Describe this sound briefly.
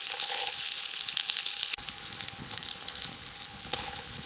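Meat sizzling as it cooks over a campfire.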